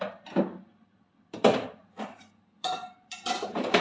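Stainless steel kitchen bowls clanking against each other as they are lifted out of a drawer: a handful of sharp knocks, one bowl ringing briefly about three seconds in, then a denser clatter and rustle near the end.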